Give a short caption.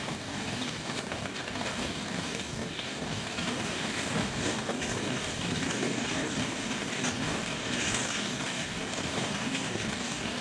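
Firework fountain spraying sparks: a steady rushing hiss with fine crackling throughout. This is the opening fountain stage of a 200-gram consumer cake.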